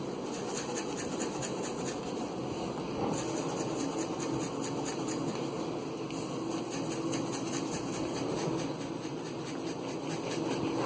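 Dried parsley flakes shaken from a spice jar onto raw meat: a run of quick, faint shakes, several a second.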